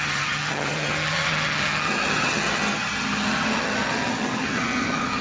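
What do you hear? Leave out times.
BMW S1000RR inline-four sport-bike engine on a track lap, under heavy wind roar on the helmet microphone.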